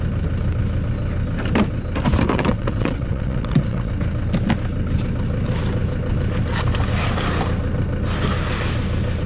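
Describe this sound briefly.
A vehicle engine idling steadily, with knocks and rustles of gear being packed into a vehicle.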